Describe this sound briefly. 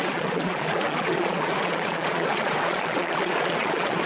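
Steady rush of a shallow river current running over a gravel and weed bed.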